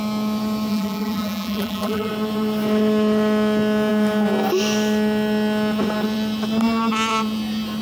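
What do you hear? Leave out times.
Electric toothbrush running with a steady, even-pitched hum.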